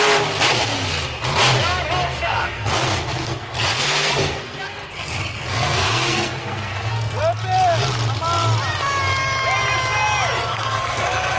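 Monster truck engine revving in repeated surges, the loudest about three and a half seconds in, with crowd voices shouting close by.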